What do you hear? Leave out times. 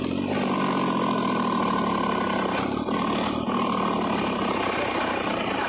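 Tractor engine exhaust blown through a large loudspeaker horn fitted to the silencer pipe, giving a loud, continuous horn-like drone.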